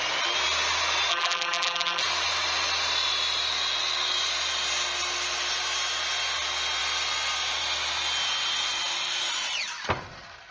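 Corded DeWalt circular saw cutting a long diagonal through a pine board. It starts suddenly and runs under load with a steady high whine for about ten seconds, then winds down with a falling pitch and a knock once the cut is through.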